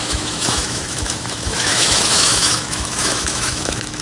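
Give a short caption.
Potato foliage rustling and crinkling as the plants are grabbed and pulled.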